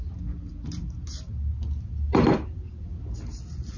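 One short spray from a Marc Jacobs Perfect perfume bottle's pump atomiser onto the wrist, a little past halfway through, the loudest sound in an otherwise quiet room. Faint rubbing of wrists together follows near the end.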